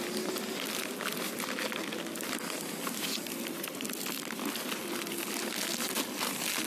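Plastic mailer bag crinkling and tearing as hands pull it open, with many irregular sharp crackles.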